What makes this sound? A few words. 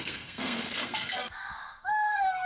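crash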